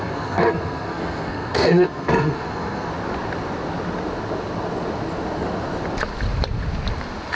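A person makes a few short vocal sounds, the loudest about one and a half seconds in, over a steady rushing noise. A low rumble comes in near the end.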